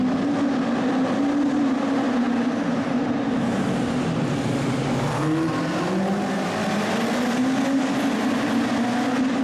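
Small hatchback race car's engine revving hard through a cone slalom. It climbs in pitch, drops back about halfway as the driver lifts or shifts, then climbs again and holds high revs.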